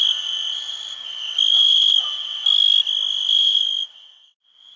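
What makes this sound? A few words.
cricket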